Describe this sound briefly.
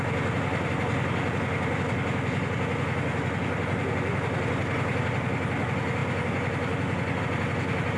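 An engine hums steadily throughout.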